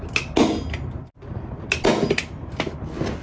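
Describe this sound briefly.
Hand-held manual staple gun driving staples through upholstery fabric into a wooden chair seat board: about a dozen sharp snaps at irregular intervals, with the fabric rustling as it is pulled taut between shots.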